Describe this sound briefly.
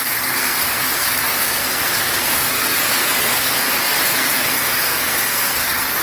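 Heavy rain falling steadily on a zinc roof, with runoff pouring off the roof edge onto the ground.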